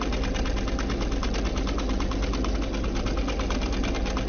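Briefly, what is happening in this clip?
Small electric motor of a miniature model machine running steadily, with a fast, even rattle over a low hum.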